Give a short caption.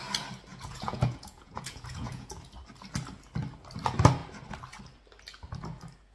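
Close-miked eating sounds: a person chewing pounded yam with slippery ogbono soup eaten by hand.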